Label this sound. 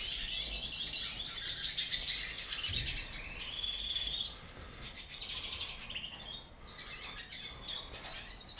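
siskin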